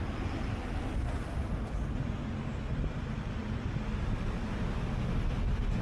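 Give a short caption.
Moving car.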